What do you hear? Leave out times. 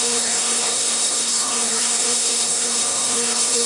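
Belt grinder running steadily, its abrasive belt sanding down a knife's maple handle scales: an even motor hum with a constant hiss from the belt.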